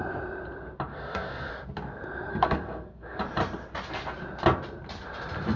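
Hand screwdriver backing a motherboard mounting screw out of its standoff in a series of short twists, scraping with sharp clicks between the strokes.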